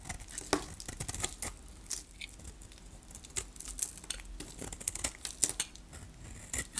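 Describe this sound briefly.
A blade carving into dry, hard soap: repeated crunchy, crackling scraping strokes as curls and flakes break away.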